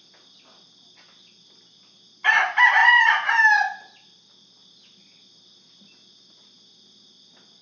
Sound effects > Animals
250727 051330 PH Roosters and crickets in the morning
Roosters and crickets in the morning. Recorded from the window of a house located in the surroundings of Santa Rosa (Baco, Oriental Mindoro, Philippines)during July 2025, with a Zoom H5studio (built-in XY microphones). Fade in/out and high pass filter at 180Hz -48dB/oct applied in Audacity.
chickens, soundscape, Santa-Rosa, farm, crickets, atmosphere, cock-a-doodle-doo, chicken, Philippines, ambience, outdoor, field-recording, insects, roosters, morning, countryside, rooster